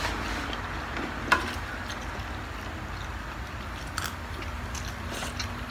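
People eating with their hands: faint chewing and mouth sounds with scattered small clicks and taps, the sharpest a little under one and a half seconds in, over a steady faint room hiss.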